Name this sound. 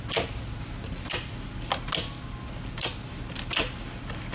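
slime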